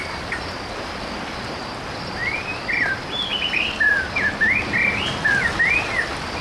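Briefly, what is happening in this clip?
Small birds chirping.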